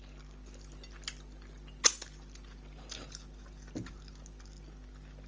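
Sparse eating sounds from people eating fufu and pepper soup by hand: wet mouth smacks and chewing, and fingers working food in ceramic plates, with a sharp click about two seconds in and a soft thump about four seconds in. A faint steady hum runs underneath.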